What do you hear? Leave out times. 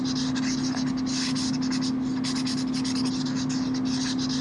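Marker writing in quick, irregular, scratchy strokes, with a steady low hum beneath.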